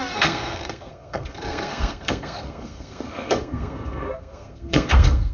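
A squeaky creak that falls steadily in pitch over about a second, followed by scattered knocks and handling bumps, the loudest a little before the end.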